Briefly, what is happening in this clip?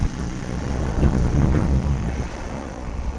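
Formation of Alpha Jet trainers roaring by overhead.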